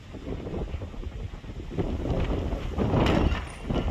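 Wind buffeting the microphone in a steady low rumble. About three seconds in comes a louder rush of noise with a few sharp knocks at its start: something nearby falling.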